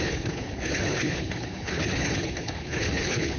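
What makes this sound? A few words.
freight train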